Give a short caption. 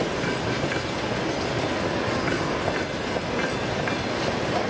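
Freight train of tank wagons rolling past close by: a steady rumble with the clickety-clack of wheels passing over rail joints.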